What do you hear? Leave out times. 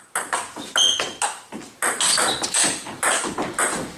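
Table tennis rally.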